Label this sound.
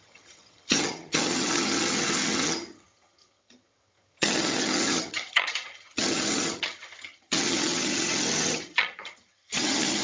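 air hammer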